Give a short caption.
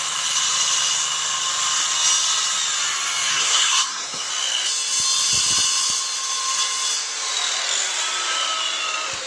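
Handheld circular saw running and cutting through a wooden board.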